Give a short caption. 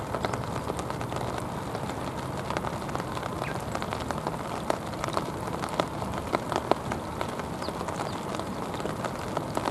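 Rain falling on river water.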